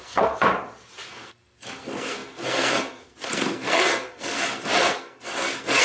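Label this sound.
hand saw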